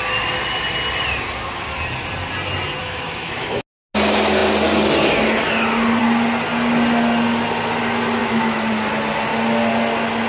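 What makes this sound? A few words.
motor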